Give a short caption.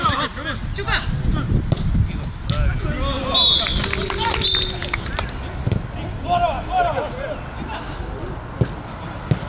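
Footballers calling out across an open pitch, with several sharp thuds of the ball being kicked.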